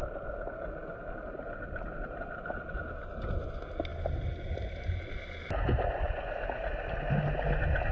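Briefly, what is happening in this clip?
Muffled water noise picked up by a GoPro's microphone underwater: a heavy low rumble with sloshing and gurgling.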